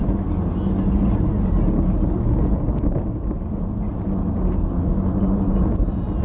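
Wind buffeting an action camera's microphone at racing speed on a fixed-gear bike, a steady low rumble with tyre and road noise underneath.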